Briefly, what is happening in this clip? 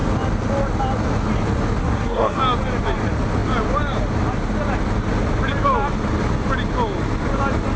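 Steady engine drone inside a light aircraft's cabin during the climb, with several people's voices talking over it, their words lost in the noise.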